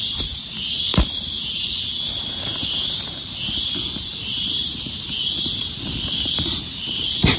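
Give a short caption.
Insects chirping in a steady, high, pulsing band throughout.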